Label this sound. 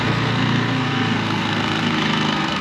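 outboard motor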